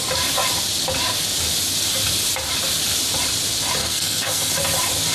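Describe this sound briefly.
Beef pieces sizzling as they brown in hot olive oil and butter in a frying pan. A steady hiss runs throughout, with the spatula clicking and scraping against the pan half a dozen times as the meat is stirred.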